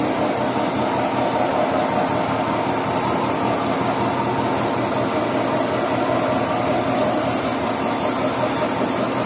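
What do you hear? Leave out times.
Horizontal boring mill running steadily with its boring bar cutting the steel pin bore of a Caterpillar 950 Z-link.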